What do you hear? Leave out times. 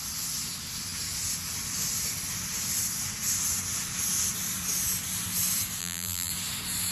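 Cass Scenic Railroad's No. 4, a Shay geared steam locomotive, approaching at low speed with hissing steam and soft exhaust chuffs over a low rumble. It grows steadily louder as it draws near.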